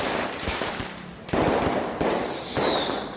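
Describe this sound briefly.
A loud firework barrage: dense, continuous crackling bangs of firecrackers and aerial shells.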